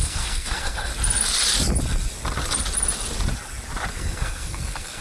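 Enduro mountain bike riding fast down a rough, leaf-covered dirt trail: a steady rumble of tyres over the ground with many short knocks and rattles from the bike, and wind on the microphone. A brief hiss of scraping tyres or leaves comes about one and a half seconds in.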